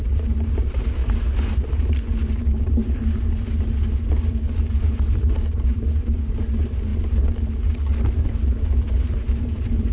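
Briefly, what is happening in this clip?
Mountain bike riding over a leaf-covered dirt singletrack, picked up by a bike-mounted action camera: a steady, loud low rumble of wind and trail vibration on the microphone, with small knocks and rattles now and then as the bike goes over bumps.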